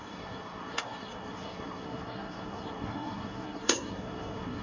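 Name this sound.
cable connector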